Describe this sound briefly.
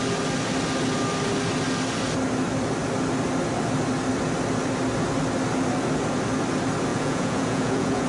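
CNC milling machine cutting a metal mold cavity with an end mill.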